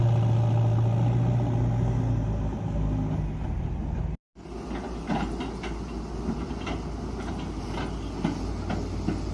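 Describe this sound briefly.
JCB backhoe loader's diesel engine running and revving up and down as the front loader bucket works gravel. After a cut, heavy diesel engines run under an excavator and tipper truck, with repeated short knocks and clatter.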